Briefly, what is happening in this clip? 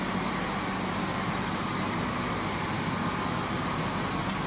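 Self-propelled crop sprayer's engine running steadily as the machine drives slowly out of a shop.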